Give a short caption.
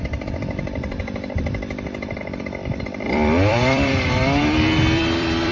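Handheld petrol post-hole auger with a 100 mm bit idling.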